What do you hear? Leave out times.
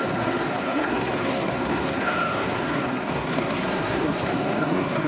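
U.S. Coast Guard Jayhawk helicopter running on the ground with its rotor turning: a steady, unbroken rotor and turbine noise with a steady high-pitched whine over it.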